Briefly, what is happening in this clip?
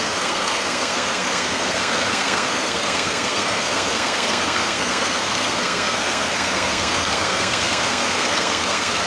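Steady rain falling, an even continuous hiss that holds at the same level throughout.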